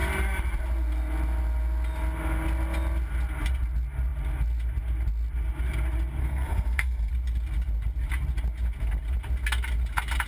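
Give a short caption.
Opel Corsa B rally car's engine revving hard inside the cabin, its pitch rising and falling as the driver works up and down through the gears, over a heavy low rumble of road noise.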